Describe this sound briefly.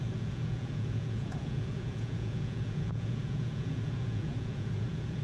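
Cabin noise of an Embraer E190 taxiing: a steady low rumble from its GE CF34-10E turbofans at taxi power.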